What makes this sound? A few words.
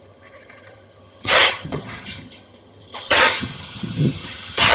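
garden tool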